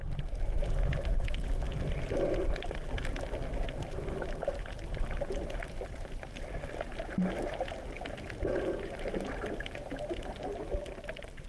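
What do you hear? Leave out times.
Water sloshing around a camera at the surface.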